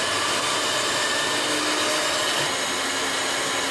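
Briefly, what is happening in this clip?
Electric hand mixer running steadily with a motor whine, its beaters whipping a thick cream-based kulfi mixture in a steel pot.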